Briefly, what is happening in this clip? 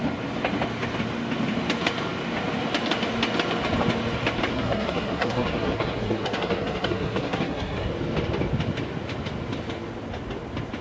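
Omi Railway 800 series two-car resistance-controlled electric train approaching and passing, with its motors humming and its wheels clicking over the rail joints.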